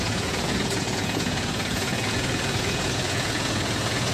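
Kia Bongo truck's engine running steadily as the truck moves off slowly on a test drive after repair.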